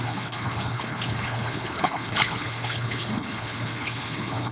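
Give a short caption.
Irregular splashes and sloshing of shallow muddy water as a person wades and works with their hands in a creek, a few louder splashes among them, over a steady high insect drone.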